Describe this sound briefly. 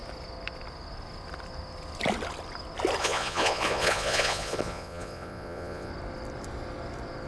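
Steady high insect chirring from crickets.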